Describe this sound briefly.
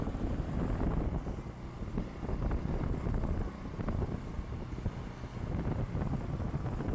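Motorcycle riding: wind buffeting the microphone, with engine and road noise underneath in a steady, fluttering rumble.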